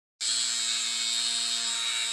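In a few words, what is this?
DC motor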